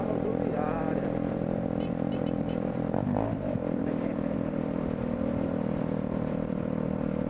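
Motorcycle engine running steadily at cruising speed over a constant hiss of wind and wet road. The engine note dips and comes back up briefly about three seconds in.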